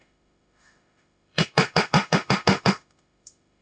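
After about a second and a half of near silence, eight quick, sharp knocks of a hard object on a hard surface, about six a second, then they stop.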